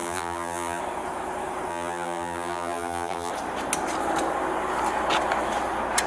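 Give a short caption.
Heavy trucks' diesel engines running steadily, with a few sharp metallic clicks and clinks from the rigging.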